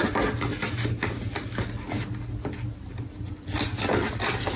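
Paper banknotes and a clear plastic envelope rustling and crinkling as cash is handled and counted, in quick short bursts at the start and again from about three and a half seconds in, with a quieter pause between. A faint steady low hum sits underneath.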